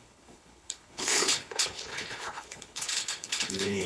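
Plastic packaging crinkling and crackling as it is handled, starting about a second in and going on in irregular bursts.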